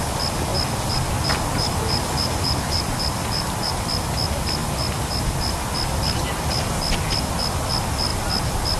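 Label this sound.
cricket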